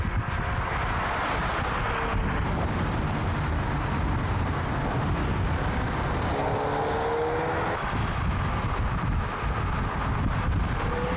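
VW Golf R prototype's turbocharged four-cylinder driving at speed under a steady rush of tyre and wind noise. Its engine note rises faintly as it accelerates, about five and a half seconds in and again near the end.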